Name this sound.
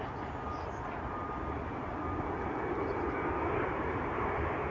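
jet airliner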